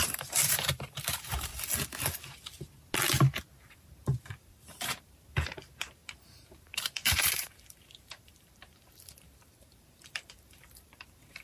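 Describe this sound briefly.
Takeaway food packaging being unwrapped by hand.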